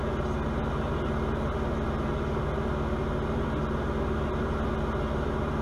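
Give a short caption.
Diamond DA40's piston engine and propeller running steadily in flight, heard inside the cockpit as a constant drone with no change in pitch.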